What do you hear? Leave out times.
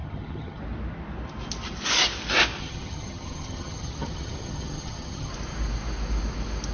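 Scattered metallic clicks and clinks of a wrench working the left rear brake bleeder screw.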